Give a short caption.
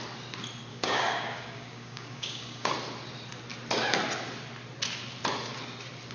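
Tennis ball being struck by rackets and bouncing on an indoor hard court during a rally.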